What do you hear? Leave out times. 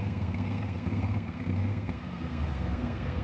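Pulling tractor's engine idling steadily with a deep, heavy hum after its run.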